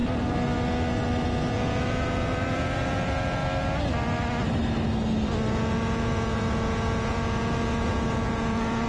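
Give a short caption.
A Triumph Street Triple 675R's inline three-cylinder engine with a modified exhaust, running under way at speed over wind rush.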